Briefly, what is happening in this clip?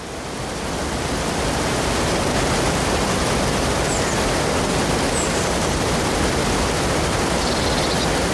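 Steady rush of whitewater cascading through a rocky gorge.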